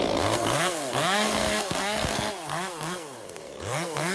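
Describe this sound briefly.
Ported Echo 2511T two-stroke top-handle chainsaw cutting through a log at full throttle with a steady high engine note.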